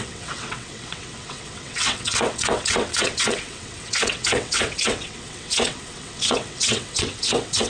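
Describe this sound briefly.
Kitchen knife slicing green onion tops on a plastic cutting board: sharp knocks of the blade on the board in short runs of quick cuts, with brief pauses between runs.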